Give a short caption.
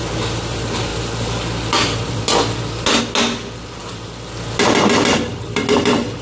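A metal spatula scraping and clattering against an aluminium wok in irregular bouts as chicken pieces in a thick sauce are stirred, over a steady sizzle of the cooking sauce.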